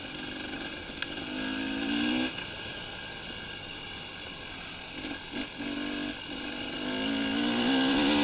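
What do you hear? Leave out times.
Dirt bike engine running as it is ridden over a rough trail, revving up again and again.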